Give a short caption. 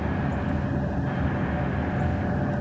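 Towboat's diesel engines running with a steady low drone.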